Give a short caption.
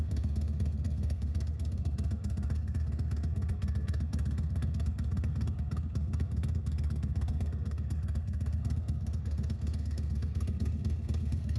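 Buell XB12S Lightning's 1203 cc air-cooled V-twin idling steadily, with no revving.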